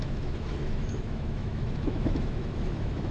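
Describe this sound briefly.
A heavy vehicle's engine running steadily while driving, with road rumble.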